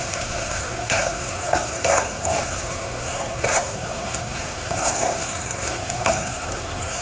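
A wooden spatula stirring Chinese kale in a nonstick wok with a faint sizzle, and a few sharp knocks of the spatula against the pan.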